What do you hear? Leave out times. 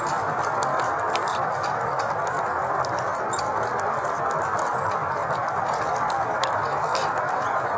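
Steady patter of rain or wet snow, with scattered sharp ticks of individual drops.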